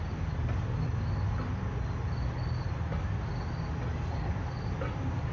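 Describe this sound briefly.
Low steady rumble and hum of the Johnstown Traction #358 streetcar rolling along its street track, with a few faint clicks.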